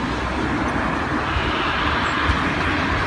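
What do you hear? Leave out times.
Road traffic: cars driving past on a city street.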